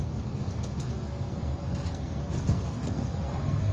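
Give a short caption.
Ride inside a Scania Citywide LE Suburban bus (K320UB) under way: the low drone of its five-cylinder diesel engine.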